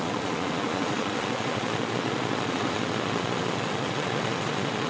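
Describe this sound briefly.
Engine-room din of one of the ship's MAN V20 diesel generator engines running steadily under part load, a dense, even drone with a fast firing rhythm and a ventilation hum.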